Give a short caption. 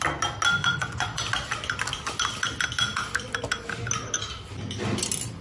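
Metal teaspoon stirring food colouring into sugar syrup in a small glass bowl, clinking rapidly and unevenly against the glass.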